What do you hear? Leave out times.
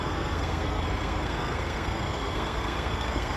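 Paccar MX 460 hp straight-six diesel engine of a DAF XF105 tractor unit idling steadily, a continuous deep low rumble.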